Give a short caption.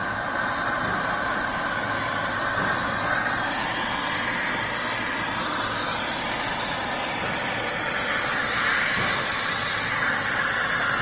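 Handheld gas torch burning with a steady hiss, its flame played on a freshly thrown clay vase to firm up the wet clay.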